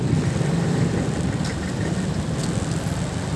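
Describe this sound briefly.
Motorcycle running while being ridden, a steady low engine and road rumble with a few faint clicks.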